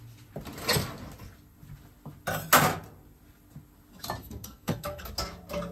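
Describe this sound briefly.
Kitchen clatter: a string of knocks and clinks from cookware and utensils being handled while cutlets are turned in a frying pan on a gas stove.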